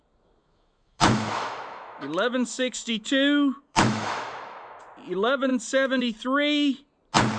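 Three shots from a Ruger LCP Custom .380 ACP pocket pistol with a 2.75-inch barrel, fired over a chronograph about three seconds apart. Each shot is sharp and followed by an echo that fades over about a second.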